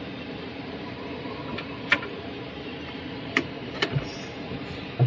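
A few sharp clicks and light knocks over a steady low hum in the cab of an Iveco Stralis truck, as the ignition is switched on and the instrument cluster powers up and runs its system check; the engine is not running.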